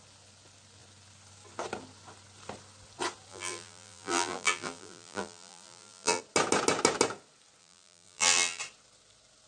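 Steel spoon stirring kantola (spiny gourd) sabzi in a steel pot, scraping and clinking against the pot's sides in irregular strokes that start about one and a half seconds in and come thickest toward the middle. The sound cuts off abruptly near the end.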